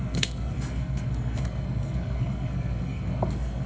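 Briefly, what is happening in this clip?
Soft slime being squeezed, pressed and folded by hand, with irregular little crackling pops and clicks as air pockets burst, over a steady low background hum.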